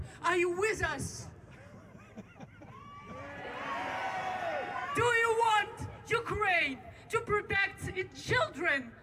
Place Jean Rey, Etterbeek, Belgique - Demonstration - speeches for Ukraine
Speeches at the end of the manifestation.
Reverberation from the buildings all around.
Tech Note : Ambeo Smart Headset binaural → iPhone, listen with headphones.